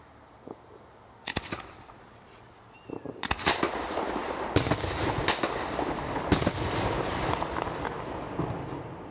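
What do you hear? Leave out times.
Front-yard consumer fireworks going off loud.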